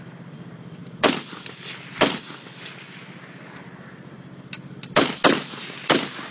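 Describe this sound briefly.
Rock River Arms AR-15 rifle fired semi-automatically: a string of about twenty single shots, each cracking and trailing off in an echo.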